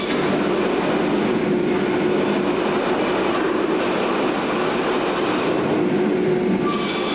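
Circular sawmill line running with a softwood log being sawn. About half a second in, the saw's steady whine gives way to a louder, rougher sawing noise as the blades cut. The whine returns shortly before the end as the cut finishes.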